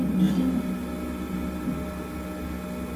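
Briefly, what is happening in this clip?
Desktop CNC lathe running a program: the spindle and axis motors make a steady mechanical hum with several steady tones.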